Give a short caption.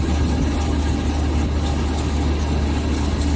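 CC201 diesel-electric locomotive idling steadily at standstill with a deep, even hum.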